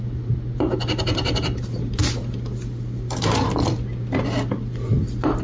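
A metal scratcher coin scraping the latex coating off a scratch-off lottery ticket: several short scratches about a second apart, over a low steady hum.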